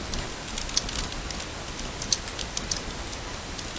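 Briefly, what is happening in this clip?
Typing on a computer keyboard: irregular key clicks.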